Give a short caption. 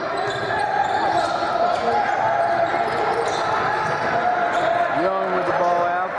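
A basketball being dribbled and bouncing on a hardwood gym floor during a game, in the echo of a large hall.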